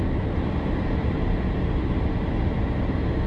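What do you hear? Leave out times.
Embraer Phenom 300's twin turbofan engines at idle, heard inside the cockpit as a steady rush with faint steady whines, during the slow final taxi to the parking spot.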